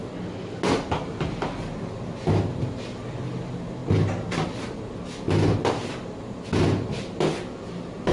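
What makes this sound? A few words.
dough cutting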